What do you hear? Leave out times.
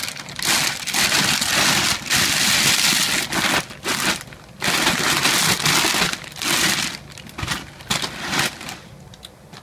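Plastic bags crinkling as hands fold and handle them, a clear bag of cereal and a shredded-cheese pouch.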